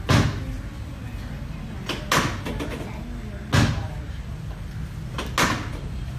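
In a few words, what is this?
treatment table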